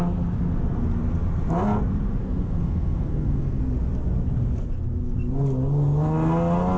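Nissan Z sports car's V6 engine and exhaust heard from inside the cabin while driving, pulling up through the revs. The note climbs, gives a quick short rise about one and a half seconds in, then runs lower before climbing again near the end.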